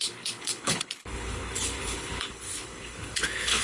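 A quick run of light clicks, about five a second, for about a second, then a steady low hum with two single clicks.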